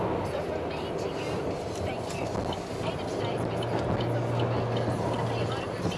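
Steady road noise inside a moving car's cabin at motorway speed, with indistinct voices under it and a low hum that comes in about halfway through.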